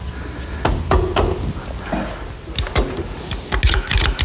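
Scattered light knocks of wooden pieces being pushed together into a table frame. Near the end comes a quick run of clicks and taps as bar clamps are slid into place and tightened across the frame.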